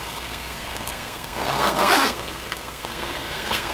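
Front zipper of a fleece hunting jacket being pulled open, a faint rasp lasting under a second about halfway through.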